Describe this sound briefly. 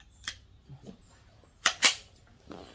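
Armi Jager AP80 .22 rifle firing.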